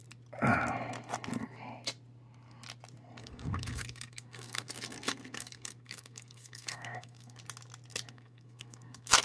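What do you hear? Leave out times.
Foil wrapper of a Pokémon TCG booster pack crinkling and tearing as it is pulled open by hand.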